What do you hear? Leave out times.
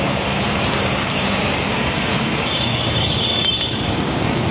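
Passing street traffic, cars and motorcycles, heard from the curb as a steady engine and road noise.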